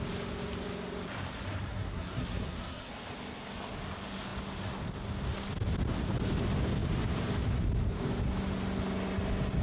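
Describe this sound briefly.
A Rinker 282 cuddy's Mercruiser 496 Mag V8 stern-drive engine running at speed as the boat passes.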